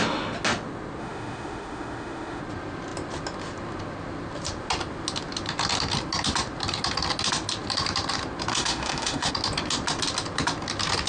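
Typing on a computer keyboard: a quick, uneven run of key clicks that starts about four and a half seconds in and stops near the end. Two short sounds come about half a second and half a second in, before the typing.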